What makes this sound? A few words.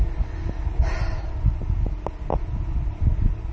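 breathing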